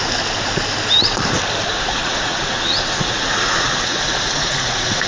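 Steady rush of a small stream running through grass. A bird chirps twice with a short rising note.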